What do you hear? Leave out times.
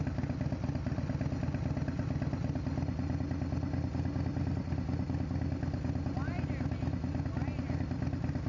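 Harley-Davidson Bad Boy's V-twin engine idling steadily with an even, rapid pulse, ready for a first ride.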